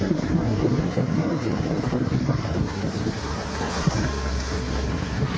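Wind buffeting the phone's microphone over the road noise of a moving car. A deeper rumble comes in about three and a half seconds in as an oncoming lorry passes.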